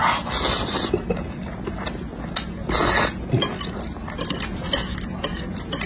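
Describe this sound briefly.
A person slurping and chewing spicy instant noodles in about six short bursts, with chopsticks clicking and scraping against a plate between mouthfuls.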